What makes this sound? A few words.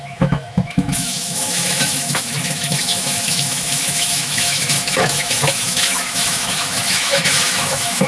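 water tap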